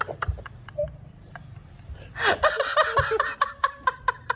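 A man laughing hard in rapid bursts of breathy 'ha-ha' pulses. The bursts fade about one and a half seconds in, then break out again louder about halfway through.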